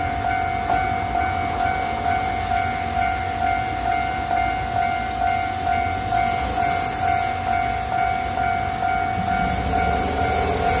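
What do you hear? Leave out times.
Railway level-crossing warning bell ringing in a steady, rapid ding-ding rhythm. Over it, an Ohmi Railway 100-series electric train runs in.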